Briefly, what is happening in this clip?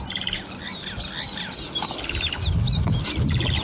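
A flock of helmeted guineafowl calling.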